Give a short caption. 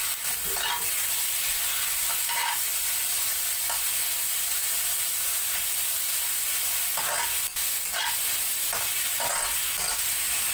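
Marinated sliced pork and garlic sizzling in hot oil in a honeycomb-textured steel pan, the meat freshly added. A metal spatula scrapes and taps against the pan as it is stirred.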